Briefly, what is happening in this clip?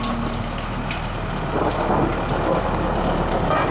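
Skid-steer loader's diesel engine running under load as it pushes and lifts tree stumps, its engine speed rising and falling, with a few short high beeps.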